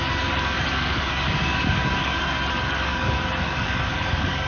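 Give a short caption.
RAM 5500's 6.7-litre Cummins inline-six turbodiesel idling steadily, with a steady high whine from the hydraulics as the rollback bed tilts up and slides down to the ground.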